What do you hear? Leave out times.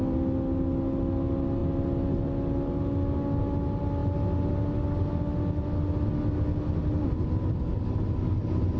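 Ferrari 458 Italia's 4.5-litre V8 at full throttle from a standstill.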